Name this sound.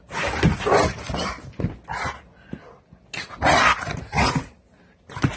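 dog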